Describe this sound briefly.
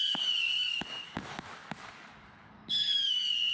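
Pyro Predator 325-shot Saturn missile battery firing volley after volley of whistling missiles.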